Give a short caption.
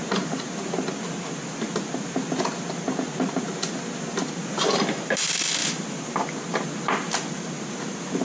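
Scattered light clicks, taps and scrapes of hands and a small screwdriver working on a car instrument cluster's plastic housing and circuit board.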